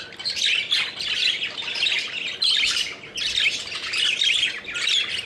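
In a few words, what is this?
budgerigar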